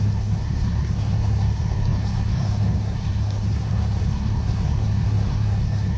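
Cessna 172's piston engine and propeller idling, a steady low drone heard inside the cockpit.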